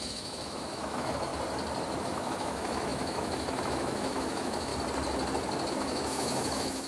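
Gauge 1 live-steam model train, an Aster DR class 03 locomotive hauling five coaches, running on the layout: steady rolling of metal wheels on the rails with a thin high whine. Near the end a louder hiss comes in, then the sound cuts off suddenly.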